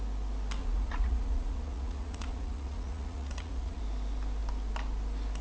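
Scattered clicks of a computer mouse and keyboard, about eight spread unevenly over the few seconds, over a steady low hum.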